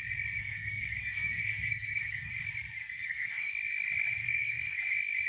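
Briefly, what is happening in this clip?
A dense, steady chorus of crickets trilling without a break.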